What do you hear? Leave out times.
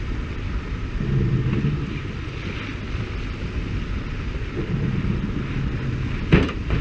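Wind buffeting the microphone over the steady noise of a fishing boat and the hiss of water spray on the sea surface.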